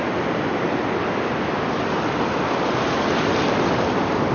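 Surf washing steadily onto a sandy beach, small waves breaking and foaming in the shallows.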